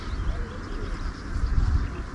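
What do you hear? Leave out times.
A small bird singing phrases of quick, repeated high notes, over a low rumble.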